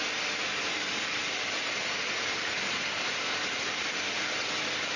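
Steady, even hiss with a faint underlying hum from the running machinery of a waste engine oil distillation plant.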